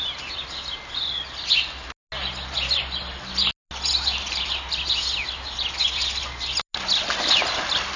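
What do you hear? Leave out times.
A chorus of many birds chirping and calling, with dense short chirps throughout. It breaks off for an instant several times.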